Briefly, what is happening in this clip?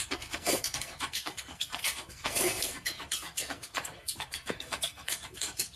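Two people slurping rice noodles and chewing, a dense run of quick mouth clicks and slurps with an occasional louder one.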